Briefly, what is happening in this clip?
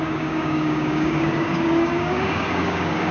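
Bobcat T76 compact track loader's diesel engine running under load as it digs and carries dirt, its pitch rising and falling, with occasional clanks.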